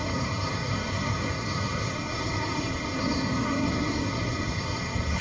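A single sharp air rifle shot near the end, over a steady background hiss with a faint low hum.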